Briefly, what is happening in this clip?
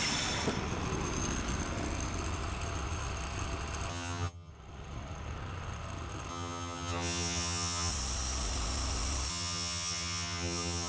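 Portable band sawmill running under load, its engine droning steadily while the blade cuts through an ash log.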